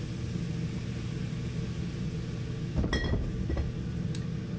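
Steady low machinery hum of a ship under way, heard in the galley. About three seconds in there is a short metallic clank with a ringing tone, then a couple of fainter clicks.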